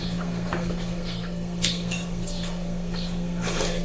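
A person chewing soft boiled pork with wet mouth clicks and smacks, eating by hand, over a steady low hum. A louder rustling smack comes near the end.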